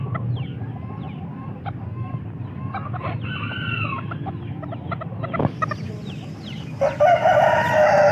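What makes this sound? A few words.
rooster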